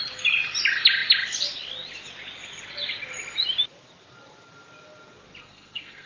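Small birds chirping and trilling in quick calls for about four seconds. The sound then drops suddenly to faint outdoor ambience with a faint steady high tone and an occasional chirp.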